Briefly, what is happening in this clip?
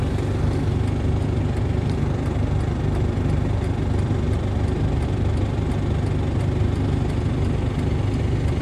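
A vehicle's engine idling with a steady low hum, heard from inside the cab.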